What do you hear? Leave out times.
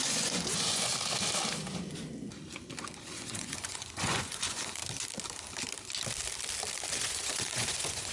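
Nylon tent and tarp fabric rustling and crinkling as it is handled and packed away, in several stretches that start and stop abruptly.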